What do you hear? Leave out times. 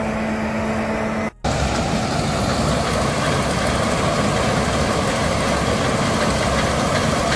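Case IH Axial-Flow 8240 combine harvester running under load while cutting barley: its engine and threshing machinery make a steady drone with a hum.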